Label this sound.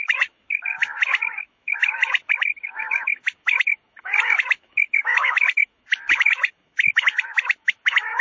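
quail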